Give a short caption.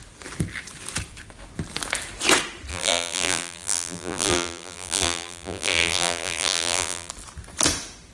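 Thick slime squeezed and kneaded by hand, giving off a string of sharp pops, clicks and crackles.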